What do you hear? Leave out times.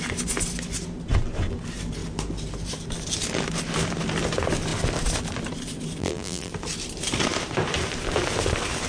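Blocks of reformed gym chalk crushed and crumbled between the hands into powder: dry crunching and crackling in handful after handful, with brief pauses between.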